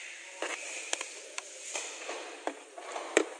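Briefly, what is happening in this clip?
A handful of short, sharp clicks and knocks at irregular moments over a faint steady hiss.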